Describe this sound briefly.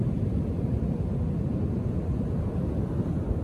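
Atlantic Ocean surf breaking on the beach.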